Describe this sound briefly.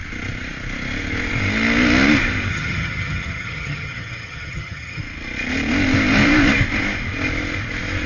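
Honda CRF450 motocross bike's single-cylinder four-stroke engine being ridden hard, revving up and easing off again and again, its pitch climbing in sweeps several times, heard from the rider's helmet camera.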